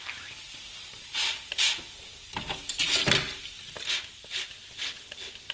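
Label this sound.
wire brush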